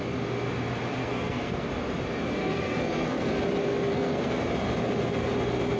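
A steady mechanical drone with a low hum running under it, getting louder about three and a half seconds in.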